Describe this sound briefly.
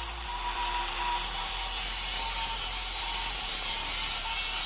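Cordless angle grinder with a thin cut-off wheel running at full speed, a steady high whine as it grinds a small metal part and throws sparks.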